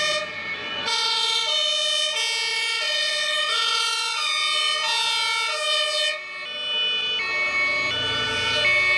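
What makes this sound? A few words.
siren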